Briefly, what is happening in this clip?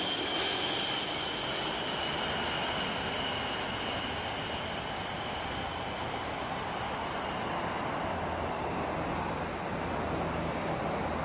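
Boeing 747-400's four Rolls-Royce RB211 turbofan engines on landing approach, a loud steady jet roar as the airliner passes low overhead.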